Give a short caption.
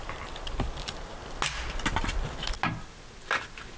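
Small hatchet chopping firewood into kindling on a wooden block.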